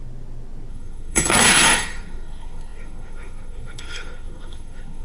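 A fork clattering against a ceramic dinner plate: one loud clatter about one and a half seconds in, then a few light clinks later.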